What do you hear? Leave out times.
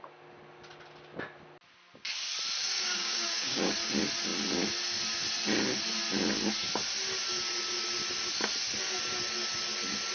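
Angle grinder with a sanding disc sanding a small wooden block: a few light wooden knocks.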